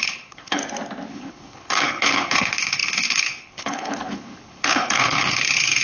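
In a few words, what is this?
ratchet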